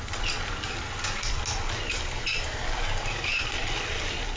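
OO gauge model steam locomotive running along a test track on its first run under its own power, with a low running rumble and irregular light clicks from the wheels on the rails. It is running smoothly with no running-in yet.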